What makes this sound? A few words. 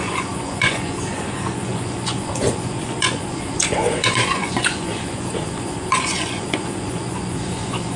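spoon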